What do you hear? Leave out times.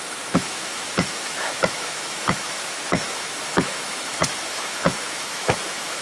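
Hatchet chopping.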